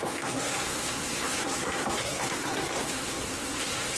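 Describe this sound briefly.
A folded cloth rubbing furniture polish into a harp's dark wooden pillar: irregular short scratchy rubs and squeaks, one after another.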